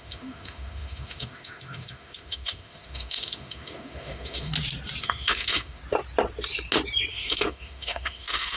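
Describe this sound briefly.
Handling of a cut potato stamp pressed onto a card bookmark.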